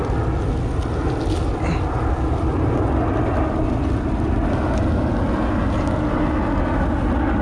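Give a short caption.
Wind buffeting the microphone.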